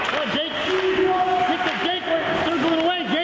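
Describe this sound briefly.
Ice hockey rink during play: spectators' voices over the scrape of skates on the ice and the clacks of sticks and puck.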